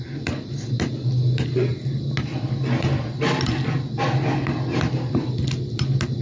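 A spoon stirring thick mayonnaise sauce in a glass bowl, knocking and scraping against the glass in irregular sharp clicks. A low steady hum runs underneath.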